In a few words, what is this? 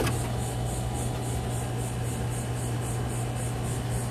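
machine hum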